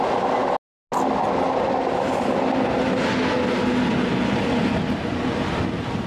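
3E-100 electric locomotive running light past at close range: a steady electric hum with wheel-on-rail noise, and a rising hiss as it comes alongside. The sound cuts out completely for a moment about half a second in.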